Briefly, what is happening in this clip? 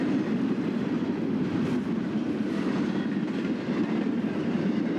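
Freight cars of a BNSF Z-train (a priority intermodal train) rolling steadily past, giving a continuous rumble of steel wheels on rail.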